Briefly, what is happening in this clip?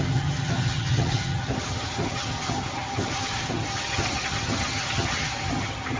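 Dairy milking-parlor machinery running.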